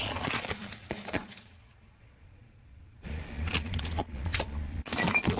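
A car tire rolling slowly over objects on pavement, crushing a plastic toy and sticks of chalk. The low rumble of the car comes with sharp cracks and crunches as they break. There are two bursts with a short lull between them, and the loudest cracks come near the end.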